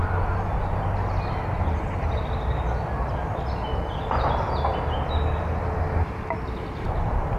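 Open-air ambience: a steady low rumble of wind on the microphone, with a few faint high bird chirps around the middle. There is a brief rustle about halfway through and a single sharp click near the end.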